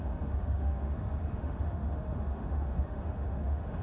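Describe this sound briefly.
Steady low rumble of road and engine noise heard from inside a car driving at speed.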